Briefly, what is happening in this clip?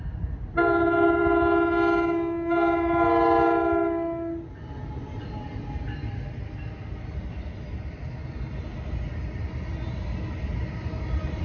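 Passing trains on an electrified main line.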